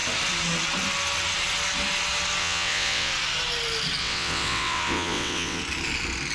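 Electric angle grinder fitted with a sanding disc, running and sanding wood. About two and a half seconds in it is switched off, and its pitch falls as it winds down.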